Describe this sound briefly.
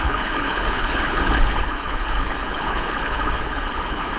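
Fast-flowing water of the River Derwent running high, a steady rush, with wind rumbling on the microphone.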